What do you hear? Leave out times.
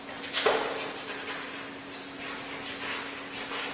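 Chalk writing on a chalkboard: sharp taps and short scratchy strokes in two runs.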